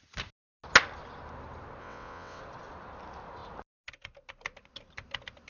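A sharp click about half a second in, then a steady hiss that cuts off suddenly about three and a half seconds in, followed by fast, irregular clicking of typing on a computer keyboard.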